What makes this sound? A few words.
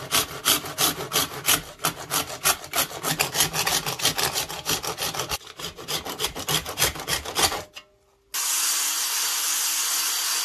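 handsaw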